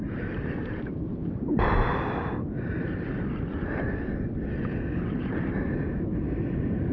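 Steady wind noise on the microphone and water rushing along a fishing kayak's hull as a hooked fish tows it, with one brief louder burst about one and a half seconds in.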